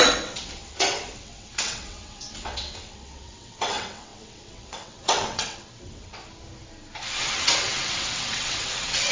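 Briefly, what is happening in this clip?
Metal spatula clinking and scraping in a steel kadai as cumin seeds fry in a little oil.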